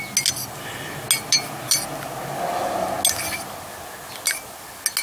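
Metal teaspoon stirring Polymorph granules in hot water in a ceramic mug, clinking against the inside of the mug about ten times at irregular intervals.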